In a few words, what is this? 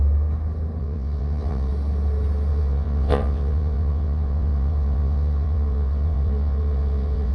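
excavator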